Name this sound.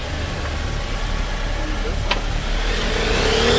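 car engine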